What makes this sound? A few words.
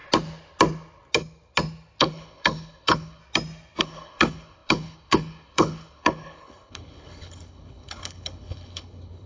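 hammer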